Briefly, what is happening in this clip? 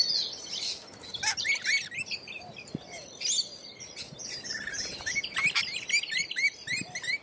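A feeding flock of rainbow lorikeets chattering: overlapping shrill screeches and buzzy, rapid chattering calls that go on without a break.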